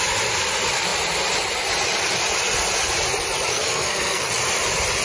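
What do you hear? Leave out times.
Water spilling over a low concrete weir and rushing down a rocky riverbed in small falls: a steady rushing hiss.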